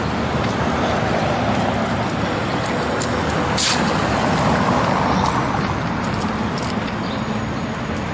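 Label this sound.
traffic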